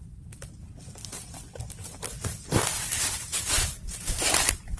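Rustling and crinkling of leaves and stems close to the microphone, starting a little under three seconds in as a series of short irregular bursts, as a hand holding a fishing rod moves through the bankside plants.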